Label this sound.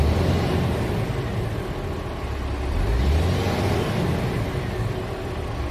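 truck engine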